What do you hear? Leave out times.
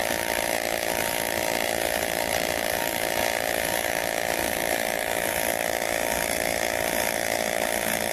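Welding arc on an aluminum pipe joint welded in the 5G position, a loud steady buzz.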